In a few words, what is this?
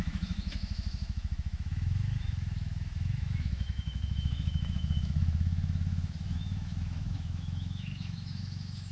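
engine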